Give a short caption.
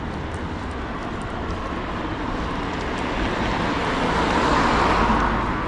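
A road vehicle driving past.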